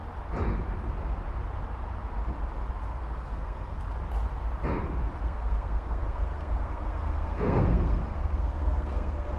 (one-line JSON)
{"title": "Vilnius, Lithuania, abandoned factory", "date": "2018-09-27 12:50:00", "description": "4 tracks at the abandoned factory: contact mics and omni", "latitude": "54.71", "longitude": "25.27", "altitude": "116", "timezone": "GMT+1"}